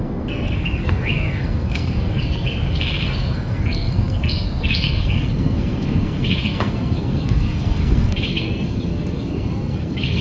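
Birds chirping: short, high calls repeated in quick runs, with a brief pause part-way through, over a steady low background noise.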